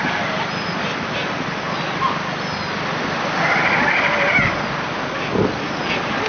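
Surf and water washing on a shingle beach, with scattered animal calls from the seal and penguin colony, one louder call about halfway through.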